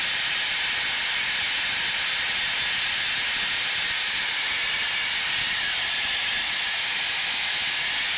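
Steady, loud rushing hiss of a Blue Angels F/A-18 fighter jet's cockpit in flight: airflow and engine noise while the jet accelerates in a descent.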